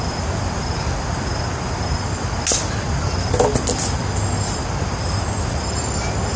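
Plastic wiffleball bat striking a wiffleball: one sharp, loud crack a little under three seconds in, followed about a second later by a few lighter knocks.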